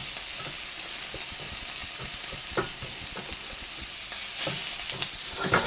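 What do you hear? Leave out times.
Beef burger and onions sizzling steadily in a non-stick frying pan.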